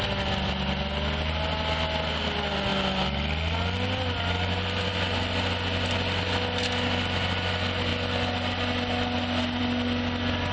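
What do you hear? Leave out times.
Hustler 4300 zero-turn mower's Ford 1.1L four-cylinder gas engine throttled up from idle.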